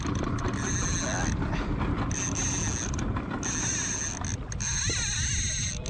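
Fishing reel's clicker ratchet buzzing in repeated spurts of about a second, over the steady low hum of the boat's motor and wind on the microphone.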